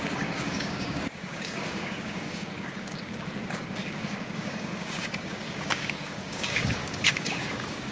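Floodwater of the swollen Godavari river rushing and sloshing, with wind noise on the microphone. A steady noisy wash, slightly quieter after a cut about a second in, with a few short sharp splashes or knocks near the end.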